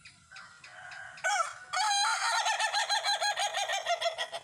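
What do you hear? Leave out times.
Ayam Ketawa (laughing chicken) rooster crowing. Its crow is a short opening note.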